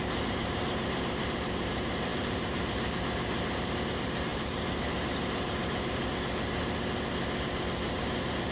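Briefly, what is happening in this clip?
Loud, steady drone of a ship's engine-room machinery running, with a fine even pulse like engine firing.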